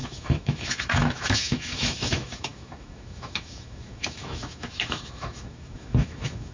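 A sheet of origami paper being folded by hand: dry rustling and crinkling with small taps, loudest about a second in, and one soft knock on the tabletop near the end.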